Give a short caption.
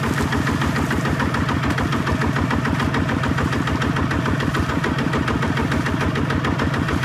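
Single-cylinder diesel engine of a HINOTA two-wheel walking tractor running steadily with a fast, even chugging beat.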